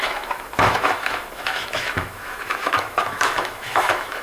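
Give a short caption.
Irregular clicks and knocks of small hard objects being handled and set down, about a dozen of them.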